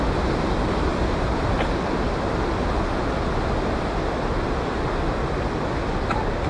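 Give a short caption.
Steady outdoor noise of wind buffeting the microphone over a background of distant road traffic.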